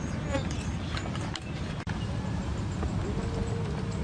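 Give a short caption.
Outdoor ambience.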